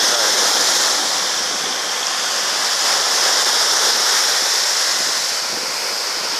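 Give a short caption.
Small waves breaking and washing up on a sandy beach.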